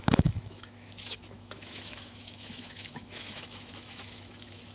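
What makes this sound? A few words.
hose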